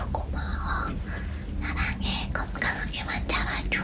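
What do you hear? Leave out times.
A woman whispering throughout, over a faint steady low hum.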